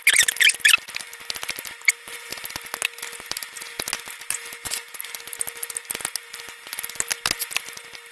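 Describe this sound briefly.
Whole roast chicken being pulled apart by hand and with a fork in a glass baking dish, with wet tearing, squelching and smacking clicks.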